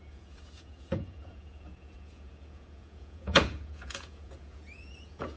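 HDO plywood rim pieces being knocked into place and tacked with a brad nailer stapler. A few scattered knocks, with the loudest two, sharp clacks about half a second apart, a little past the middle.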